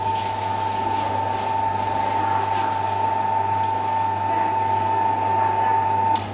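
Stainless-steel electric meat grinder running steadily with a constant humming tone as beef is pushed through it; the motor cuts off near the end.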